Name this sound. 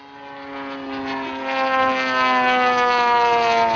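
RC plane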